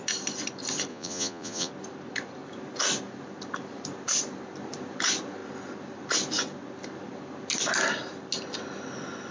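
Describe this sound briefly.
Close-up mouth sounds of a man eating snail curry and rice by hand: irregular wet smacks and clicks of chewing and lips, a few longer sucking sounds among them, over a steady low hum.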